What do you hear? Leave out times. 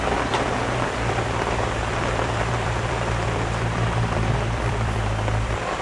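Steady rain, an even hiss of falling drops.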